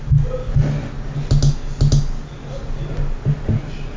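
Computer mouse clicking: a handful of quiet, sharp clicks at irregular intervals as tools are picked in a simulator's toolbar.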